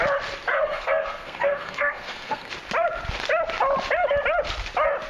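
Beagles giving tongue as they run a scent trail: a quick, unbroken run of short, high, yelping barks, several a second, the two hounds' voices overlapping.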